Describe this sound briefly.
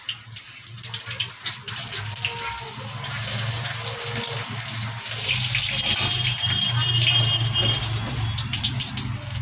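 Panch phoron, dried red chillies and grated ginger crackling and spitting in hot oil in a steel kadai.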